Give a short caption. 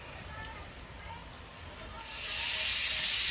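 Passenger train rolling slowly out of a yard, with a low steady rumble and a thin high wheel squeal that comes and goes on the rails.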